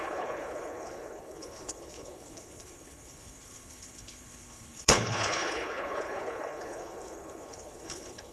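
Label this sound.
rifle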